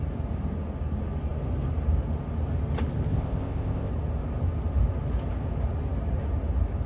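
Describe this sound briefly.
Scania K360 coach's 13-litre DC13 turbocharged inline-six diesel engine running steadily while the coach is under way, a continuous low drone heard from inside the driver's cab.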